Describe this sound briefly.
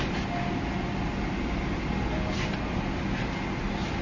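Steady rushing air and low hum of a Boeing 777-300ER's cabin ventilation while the aircraft waits to depart, with a faint thin whine running through it. A few short paper rustles come from a seat-guide booklet being handled.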